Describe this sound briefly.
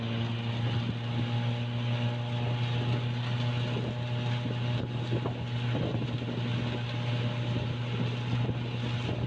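Tractor engine running steadily under load with a strong even hum, together with the machinery of a tractor-drawn round silage baler working through corn stalks.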